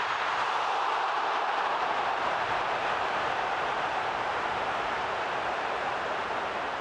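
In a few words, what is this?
crowd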